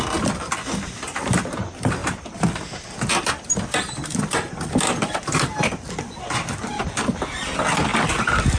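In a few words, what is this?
footsteps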